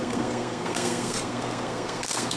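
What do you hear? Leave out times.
Steady machine hum in a kitchen, with a handful of short, light clicks and scrapes.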